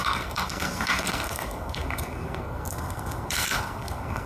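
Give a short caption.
Steel shovel blade digging and scraping in dry dirt and gravel.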